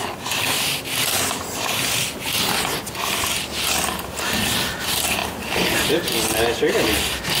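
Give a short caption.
Paint roller spreading red primer over the rusty steel bed of a dump trailer.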